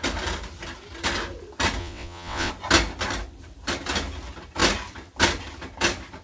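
Spatula scraping and pressing a sticky rice mixture in a frying pan, in short sharp strokes about once or twice a second.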